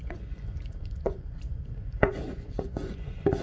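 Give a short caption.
Wooden spoon scraping and knocking against a frying pan as lamb mince in thick gravy is pushed out into a glass casserole dish.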